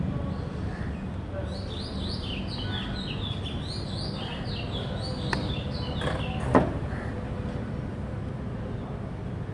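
Birds chirping in quick, high runs over a steady low background. Three sharp knocks come through, the loudest about six and a half seconds in: cricket bat striking the ball in net practice.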